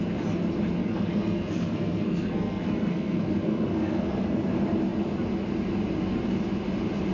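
Steady drone of a Boeing 737-800's CFM56 turbofans at climb power, with the rush of air past the fuselage, heard from inside the passenger cabin just after takeoff.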